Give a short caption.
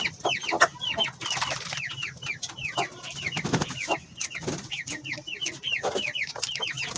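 Chickens clucking and peeping: a steady stream of short, high, falling chirps.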